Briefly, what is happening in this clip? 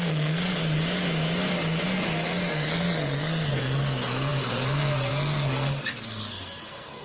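A pulling vehicle's engine runs at high revs under heavy load through a sled pull.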